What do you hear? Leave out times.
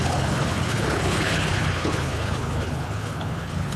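A motor vehicle's engine running nearby, a steady low hum that slowly fades, over street background noise.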